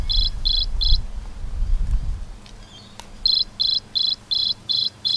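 Recorded cricket chirping from the sound chip in the last page of The Very Quiet Cricket: even, high chirps about three a second, stopping about a second in, then starting again after a gap of about two seconds.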